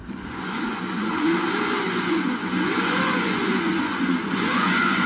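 A corded electric drill starts up and runs a hole saw into the plastic wall of a cat-litter bucket. Its whine wavers up and down in pitch as the saw bites and eases.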